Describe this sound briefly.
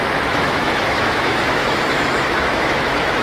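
River water flowing steadily, a constant even wash of moving water.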